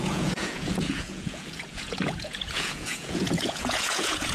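Water lapping at a small boat's hull with wind on the microphone, a sharp knock about a second in, then a hooked fish thrashing and splashing at the surface beside the boat near the end.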